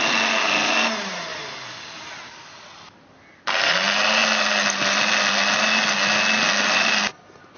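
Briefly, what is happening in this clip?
Corded electric drill running as it bores into sand.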